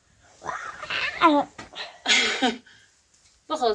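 A person's voice making two short, rough vocal sounds, about a second in and again midway.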